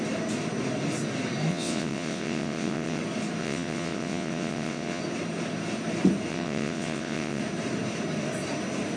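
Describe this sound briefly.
R68 subway car running through the tunnel, heard from inside the car: a steady rumble from the wheels and running gear.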